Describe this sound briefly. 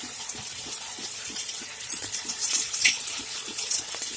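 Soybean kabab balls deep-frying in hot oil in a nonstick kadai: a steady sizzle full of small crackles and pops.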